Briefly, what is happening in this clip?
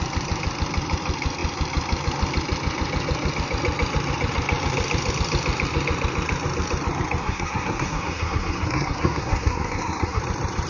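A two-wheel power tiller's single-cylinder diesel engine runs steadily with an even, rapid chugging while its rotary tines churn the soil.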